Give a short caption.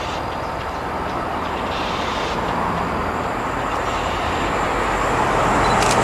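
Ouigo TGV Duplex double-deck high-speed train approaching and passing at speed.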